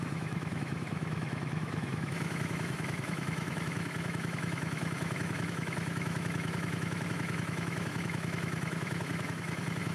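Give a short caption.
Moto Guzzi Norge 1200 GT 8V's 1151 cc V-twin running.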